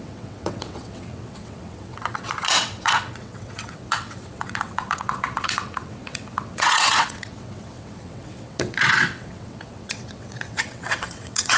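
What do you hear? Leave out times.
Hard plastic parts of a hand-cranked egg pudding maker being handled and fitted together.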